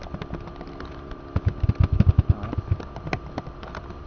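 Typing on a computer keyboard: irregular key clicks, with a quick, louder run of keystrokes about halfway through.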